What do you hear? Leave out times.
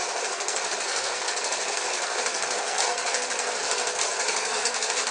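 Electric vibrating-toothbrush motor in a home-made toy paddle boat, running steadily as it drives a cam that wiggles the boat's flipper.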